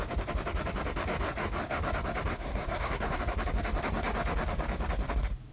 Sound effects > Objects / House appliances
Pencil scribbles/draws/writes/strokes at unpredictably speeds.